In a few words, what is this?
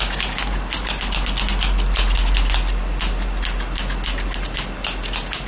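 scissors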